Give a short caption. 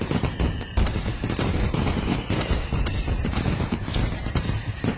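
Fireworks display: a dense, continuous barrage of bangs and crackling, with a faint whistle now and then.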